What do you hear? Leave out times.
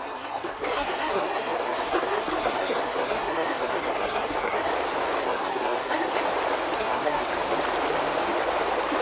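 Rushing water of a shallow, rocky creek.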